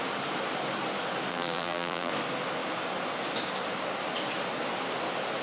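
Steady hiss of room noise, with a few faint short ticks scattered through it.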